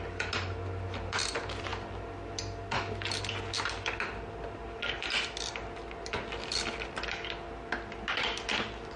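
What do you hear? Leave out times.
Irregular metallic clicks and clinks, some in quick clusters, from a 16 mm deep spark plug socket on a long extension working in the plug wells of a motorcycle cylinder head as the spark plugs are loosened and drawn out.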